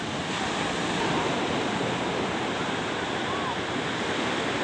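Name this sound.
ocean waves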